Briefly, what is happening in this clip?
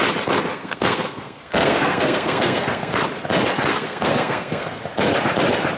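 Argento Sakkara 40-shot 20 mm fireworks cake firing.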